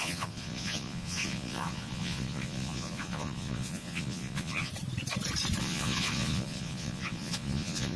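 A bundle of dry palm leaves burning under a hanging cooking pot, crackling faintly with scattered sharp pops over a low steady rumble.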